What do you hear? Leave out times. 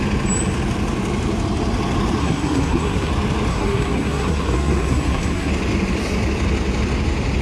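City transit buses, among them a New Flyer XD60 articulated bus, with diesel engines idling in a steady low rumble.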